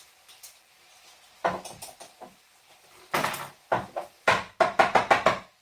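A metal utensil knocking and clattering against a glass jar: a few separate knocks, then a quick run of sharp taps, about five a second, that stop suddenly near the end.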